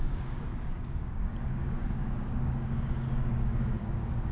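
Steady low drone of motor vehicle noise, with a fluctuating rumble underneath.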